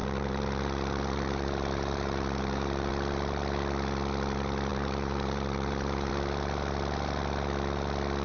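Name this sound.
tractor engine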